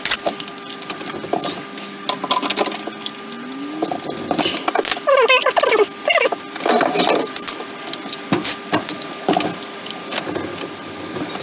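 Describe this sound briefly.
Irregular metallic clicks, clinks and taps as a Holley four-barrel carburettor is taken apart by hand with a screwdriver, its parts and cast body knocking together and against the bench.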